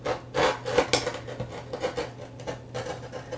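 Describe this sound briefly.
Rotary cutter cutting through fabric in a run of short scraping strokes.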